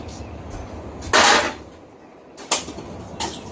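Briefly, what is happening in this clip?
A series of short, sharp knocks and clatters, about eight in all.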